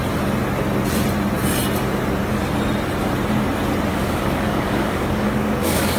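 2D CNC wire bending machine running, forming a wire clothes hanger: a steady motor hum, with short hissing, scraping bursts about a second in and again near the end as the wire is fed and bent.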